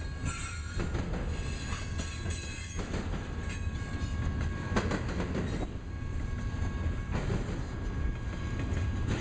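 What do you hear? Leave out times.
Double-stack intermodal well cars rolling past at close range: a steady, loud rumble of steel wheels on rail with frequent clicks as the wheels pass over the track.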